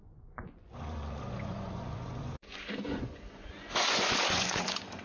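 A car tyre rolls onto a clear plastic tub of cookies and crushes it: a loud crackling crunch of plastic and biscuits lasting under a second, about three and a half seconds in. Before it, a steady low hum with some water sounds.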